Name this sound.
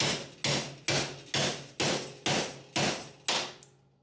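hammer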